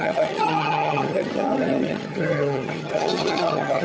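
A goat bleating, one wavering call about a second in, over the murmur of men's voices in a crowd.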